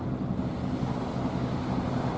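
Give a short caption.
Seaside ambience: wind and surf noise with a steady low hum underneath, unchanging throughout.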